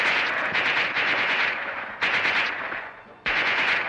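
Submachine gun firing automatic bursts: a long burst, then two shorter ones.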